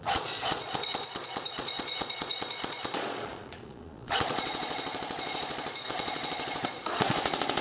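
G&G Combat Machine RK-47 airsoft electric gun, running on a 9.6 volt battery, firing full-auto in three long bursts with short pauses between them. Each burst is a fast, even rattle of the gearbox cycling.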